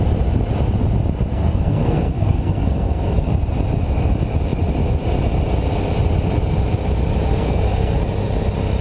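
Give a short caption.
Aprilia Shiver 750 motorcycle riding along a road at steady speed: the V-twin engine's drone buried in heavy wind and road noise on a camera mounted low by the front wheel.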